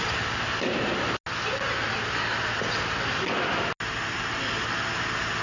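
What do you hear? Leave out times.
Fastpitch softball pitches smacking into a catcher's mitt.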